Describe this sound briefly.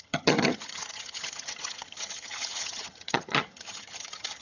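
Clear plastic packaging bag crinkling and rustling as it is handled and opened, in two main stretches.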